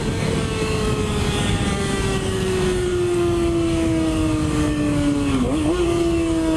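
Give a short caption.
Yamaha YZF-R6 599 cc inline-four engine on the move.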